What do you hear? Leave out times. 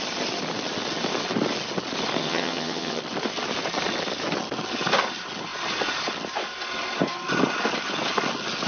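Wood lathe running while a hand-held gouge cuts into a spinning segmented wooden blank: a continuous rough, hissing cut that rises and falls in level, with a few brief dips.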